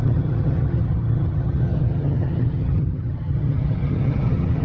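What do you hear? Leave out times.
A car driving, heard from inside the cabin: a steady, loud low rumble of road and engine noise, shifting slightly a few times.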